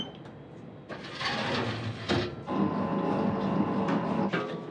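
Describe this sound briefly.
Commercial bakery dough mixer running with a steady mechanical whir.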